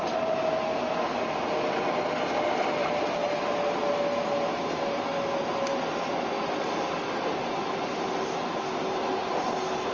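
Kyoto Municipal Subway 10 series car with a Mitsubishi IGBT-VVVF inverter, running: a steady rumble of wheels on the rails with a quiet motor whine that falls slowly in pitch as the train slows.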